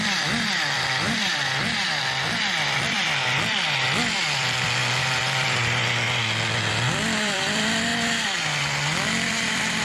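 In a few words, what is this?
RC nitro engine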